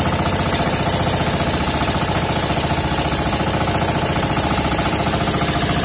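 Outrigger fishing boat's engine running steadily at trolling speed, with a fast, even beat.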